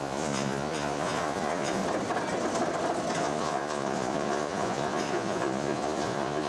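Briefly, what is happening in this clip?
Vekoma roller coaster train being hauled up the chain lift hill.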